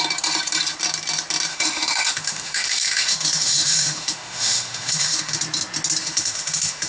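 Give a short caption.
Long fingernails tapping and scratching quickly over a Blue Yeti microphone's metal mesh grille and metal body: a dense run of light clicks.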